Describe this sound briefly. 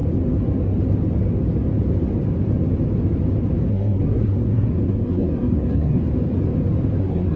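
Airbus A319 jet engines at takeoff thrust, heard inside the cabin as a loud, steady, low-pitched drone through the takeoff run and climb-out.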